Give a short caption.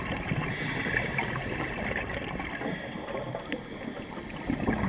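Scuba diver's regulator breathing heard underwater.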